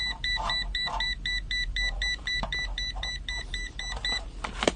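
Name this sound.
multimeter beeper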